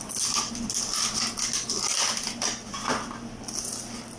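Close-up crunching of a bite into a fried peach mango pie and chewing its crisp crust, with the paper sleeve crinkling; the crackling is busiest in the first three seconds, then a couple of single clicks.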